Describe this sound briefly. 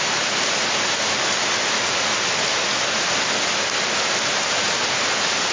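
Alpine mountain torrent and waterfalls rushing through a narrow rock gorge: a steady, loud hiss of white water.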